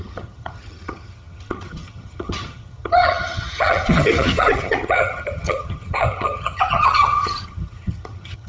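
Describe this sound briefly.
Small taps and scrapes of a spoon in a tray of tiramisù, with eating noises.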